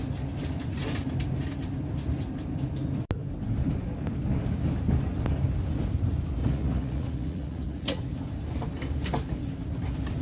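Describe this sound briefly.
Steady low rumble of a moving passenger train heard from inside the carriage, with the wheels clicking over rail joints and points now and then.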